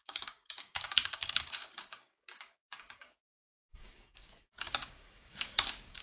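Typing on a computer keyboard: quick runs of keystrokes, a short pause a little past halfway, then more rapid typing with one louder key strike near the end.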